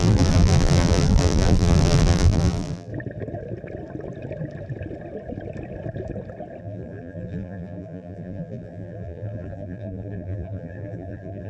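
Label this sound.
boat engine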